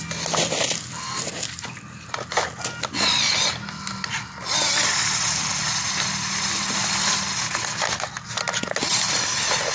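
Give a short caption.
The small upgraded electric motor and geared transmission of a WPL C24 RC crawler truck whine in short runs as it crawls through snow, with many clicks and crunches from the tyres and drivetrain.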